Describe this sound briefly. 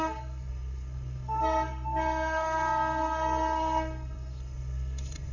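Narrow-gauge Darjeeling Himalayan Railway train sounding its horn in three long blasts.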